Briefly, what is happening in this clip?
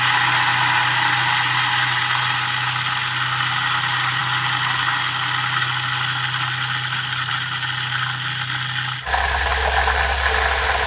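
Thin maida batter being poured in a stream into hot oil, sizzling and frothing hard in a steel pot, over a steady low hum.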